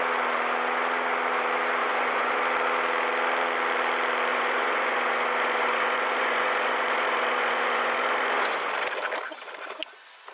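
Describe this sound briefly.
Briggs & Stratton 625EX single-cylinder lawn mower engine running at a steady speed, its pitch holding level with no rise and fall, so it is no longer surging.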